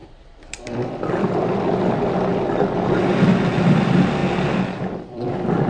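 Countertop blender motor starting about half a second in after a few clicks of the dial, then running steadily while blending green salsa thinned with water. It cuts out briefly near the end and starts again.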